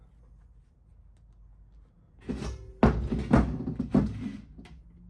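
Hand tools and the thin stainless steel cylinder being handled on a steel workbench: after a quiet start, a few loud knocks and clatter from about two and a half seconds in.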